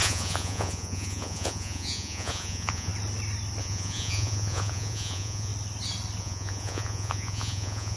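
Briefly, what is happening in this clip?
Steady, high-pitched chorus of insects, with short bird chirps scattered through it over a low, steady rumble.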